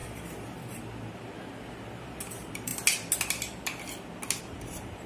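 A spoon clinking and scraping against a bowl as garlic paste is scraped into a spiced marinade: a few scattered taps, then a quick run of them in the middle.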